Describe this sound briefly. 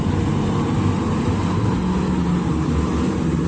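Komatsu HD785 mining haul truck driving past close, its diesel engine running steadily.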